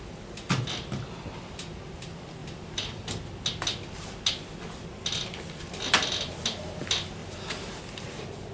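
Scattered light knocks, clicks and rustles from bedding and metal-framed cots being handled and sat on, with the sharpest knocks about half a second in and about five and a half seconds in.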